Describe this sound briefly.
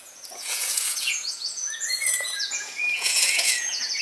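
Dried thyme and herbs crackling and rustling as they are crumbled by hand into a metal kettle, with a few sharp clicks, while birds chirp throughout.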